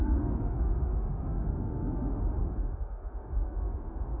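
Twin jet engines of an easyJet Airbus at takeoff thrust: a loud, deep rumble as the airliner rotates and lifts off the runway, easing slightly about three seconds in.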